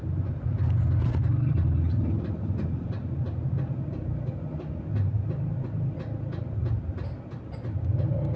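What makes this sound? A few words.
rumble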